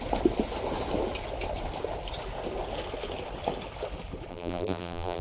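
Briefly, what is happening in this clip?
Water trickling and lapping with scattered light knocks.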